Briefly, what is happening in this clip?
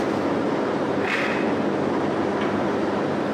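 Laminar flow hood's blower fan running with a steady hum. A few light clicks of glassware and tubes being handled.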